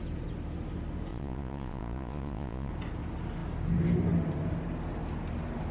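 Steady low engine hum of vehicles idling in an adjacent drive-through lane, swelling louder for about a second around the middle, with a few faint small clicks over it.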